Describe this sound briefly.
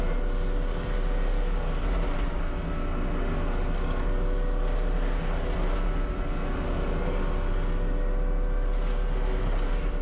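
Diesel engine of heavy land-clearing machinery running steadily.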